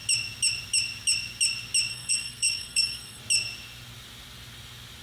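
A high-pitched chirp repeating evenly about three times a second, thirteen times, each with a sharp start and a short fade, stopping about three seconds in, over a faint steady low hum.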